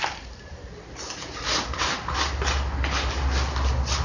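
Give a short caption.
Plastic plant pots being handled and set down, with scattered knocks and clicks and the crunch and rustle of loose potting mix.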